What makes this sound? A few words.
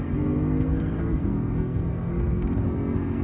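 car engine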